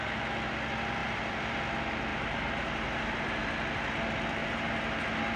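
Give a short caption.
Diesel engine of an asphalt paver running steadily, with a constant hum.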